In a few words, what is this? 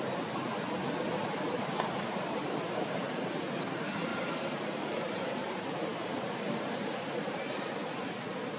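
bird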